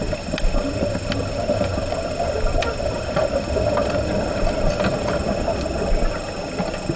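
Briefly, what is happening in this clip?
Underwater ambience picked up through a camera housing.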